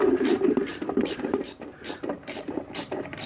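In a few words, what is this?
ratchet wrench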